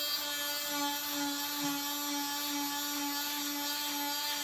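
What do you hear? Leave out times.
Oscillating cast saw running with a steady whine as its vibrating blade cuts through the fiberglass of a TCC-EZ total contact cast.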